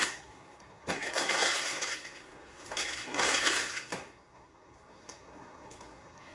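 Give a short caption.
Three bursts of clattering noise over a low steady background.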